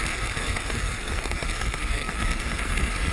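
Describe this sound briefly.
Sled sliding fast down a packed-snow trail: a steady hiss of the sled running over the snow, with low wind rumble on the microphone.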